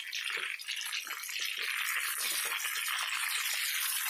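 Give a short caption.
Whole marinated chicken deep-frying in hot oil, sizzling steadily.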